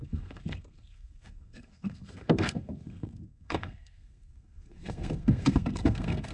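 Irregular knocks, thuds and rustling against a fishing kayak's hull as a tangled fish and line are handled, busiest about two seconds in and again over the last two seconds.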